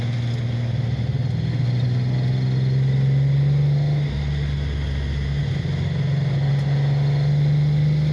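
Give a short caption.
Datsun 260Z's 2.6-litre straight-six engine pulling hard, heard from inside the cabin.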